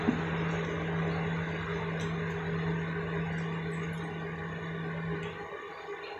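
A steady mechanical hum with a hiss over it, like a running fan or appliance, which cuts off suddenly near the end. A few faint light clicks sound over it.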